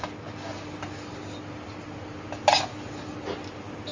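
Fingers scraping grated cheese off a steel plate into a bowl: a faint rubbing, with one short sharp tap of the plate a little past halfway, over a low steady hum.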